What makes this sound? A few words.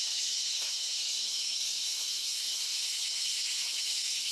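cicada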